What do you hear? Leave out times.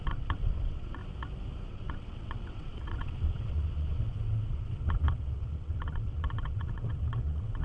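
Car driving on a wet road, heard from inside the cabin: a steady low rumble of engine and tyres, with scattered clusters of short ticks now and then.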